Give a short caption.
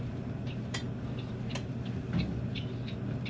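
Wire being pulled and handled among wooden floor joists: scattered light clicks and taps.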